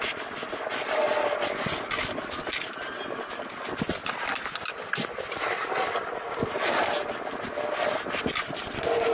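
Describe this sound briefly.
Sped-up workshop handling sounds: scattered sharp clicks and knocks of clamps being set and wood being shifted, over rustling, with a few brief squeaks.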